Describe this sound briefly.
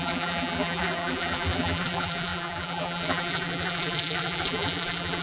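Curtiss Standard biplane's radial engine running steadily at low taxiing power, with an even, fast beat.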